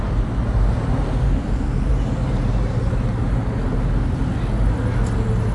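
Steady low rumble of city road traffic, with no single sound standing out.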